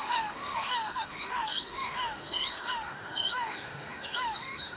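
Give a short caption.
A flock of geese honking, many short calls overlapping.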